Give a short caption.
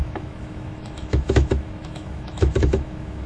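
Computer keyboard being typed on in several short bursts of keystrokes with pauses between.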